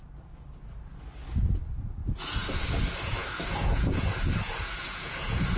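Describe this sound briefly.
Cordless drill boring into a wooden van floor, the motor whining steadily.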